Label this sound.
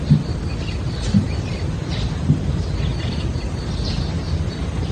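cat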